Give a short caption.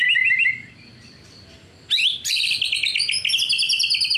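A male white-rumped shama (murai batu) sings loudly. It opens with varied rapid trills and sweeping notes.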